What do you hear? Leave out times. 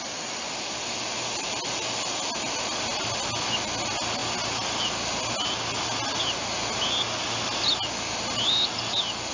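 Mist coolant sprayer hissing steadily on full blast while a CNC mill drills a small deep hole in aluminium.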